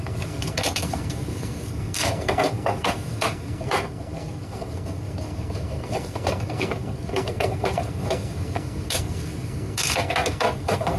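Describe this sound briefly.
Hand screwdriver backing out the screws that hold a metal stand bracket to an LCD monitor's plastic back: scattered bursts of clicking and rattling of metal and plastic, with quieter stretches between.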